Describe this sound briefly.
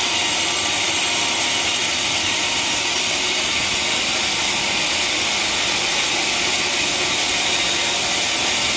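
Sawmill band saw running and cutting lengthwise through a large teak log, a loud steady sawing noise.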